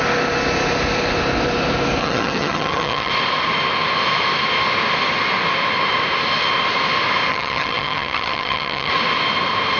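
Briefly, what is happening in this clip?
B-52H Stratofortress's TF33 turbofan jet engines running on the ground: a steady rushing noise with a high whine.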